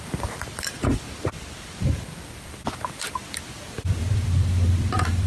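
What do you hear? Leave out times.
Clarinet parts and case being handled.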